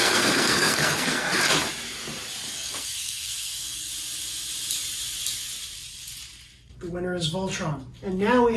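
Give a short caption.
Two Tamiya Mini 4WD Mach Frame cars racing on a plastic multi-lane track: the high whir of their small electric motors and a constant rattle and clatter of the cars against the track walls.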